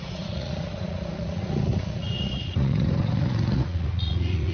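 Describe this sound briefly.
Road traffic.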